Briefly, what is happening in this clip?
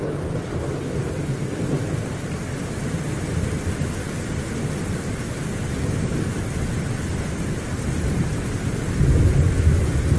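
Heavy rain falling steadily.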